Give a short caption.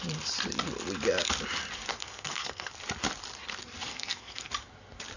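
Plastic packaging wrap crinkling and rustling in irregular bursts as a handheld radio is pulled out and unwrapped.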